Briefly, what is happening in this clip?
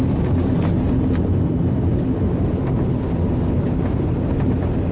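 Airbus A380 cabin noise as the airliner rolls along the runway after landing: a steady low rumble from the engines and the wheels, with a steady hum.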